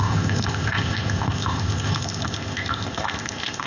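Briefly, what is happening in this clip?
Water dripping and trickling in a small tabletop fountain, with many irregular drips falling into its basin.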